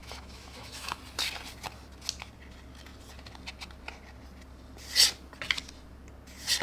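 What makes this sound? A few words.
trading cards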